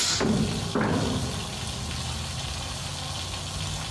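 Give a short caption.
Pneumatic solenoid valve on a CNC plasma table's gantry, switched by hand.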